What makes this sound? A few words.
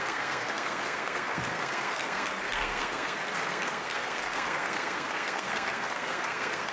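applause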